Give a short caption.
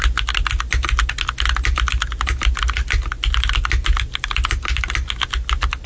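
Continuous fast typing on a Cloudline TKL mechanical keyboard with broken-in Cherry Vintage Brown switches, an aluminium plate and GMK Blot keycaps: a dense, even stream of key clicks and clacks, over a faint steady low hum.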